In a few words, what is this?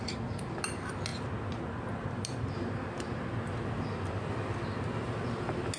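spoon and dishes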